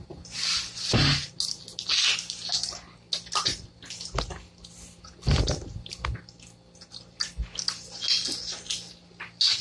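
Wet Cajun boiled peanut shells being cracked and pried open by hand and the peanuts eaten, making irregular short squishy cracks, clicks and chewing sounds. Two louder knocks stand out, one about a second in and one about five seconds in.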